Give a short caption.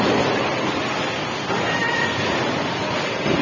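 Bowling alley din: bowling balls rumbling down the wooden lanes and pins crashing in repeated swells, with a few sharp knocks.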